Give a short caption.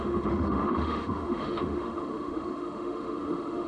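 Jeep driving, heard from a camera mounted low at the front axle.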